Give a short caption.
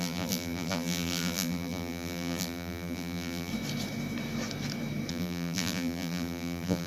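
Small knife cutting through a soft peanut-filled mochi in a paper cup on a metal tray.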